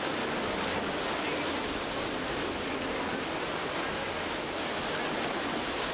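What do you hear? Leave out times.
Rough surf and breaking waves wash steadily as a center-console boat powers through them, with the low drone of its twin 350 hp outboard engines underneath the spray.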